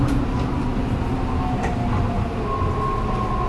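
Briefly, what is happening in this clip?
Tokyo Monorail 10000 series IGBT-VVVF inverter and traction motors whining under a steady low rumble, the tones falling in pitch as the train slows.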